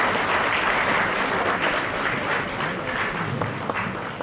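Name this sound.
applause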